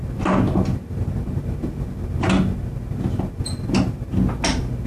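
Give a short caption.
Irregular clicks and light knocks of strap hooks and buckles as the straps holding a posture rack frame onto a Power Plate Pro5 vibration platform are fastened.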